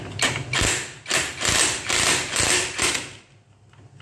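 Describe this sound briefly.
Cordless impact wrench driving a motorcycle clutch-hub nut tight in about eight short bursts.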